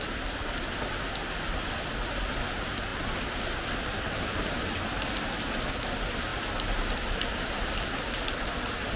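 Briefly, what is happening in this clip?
Steady rain falling and pattering on nearby surfaces.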